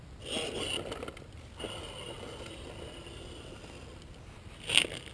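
Gmade Sawback scale RC crawler's brushed motor and gear drivetrain whining at low speed as it crawls over rock, with a faint scraping of tyres on stone. Three sharp knocks near the end.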